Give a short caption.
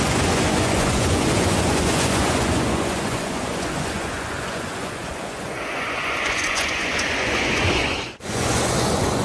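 Black Sea surf breaking and washing up a pebble beach.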